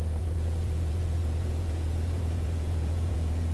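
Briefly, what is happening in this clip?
Bombardier Dash 8 Q400 turboprop rolling on the runway, its propellers and engines giving a steady low hum with a fainter tone above it, growing slightly louder.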